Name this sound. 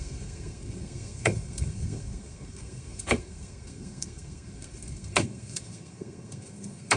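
knife carving wood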